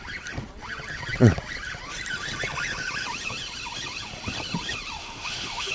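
Birds calling, many overlapping wavering high calls, with a single short falling low sound about a second in.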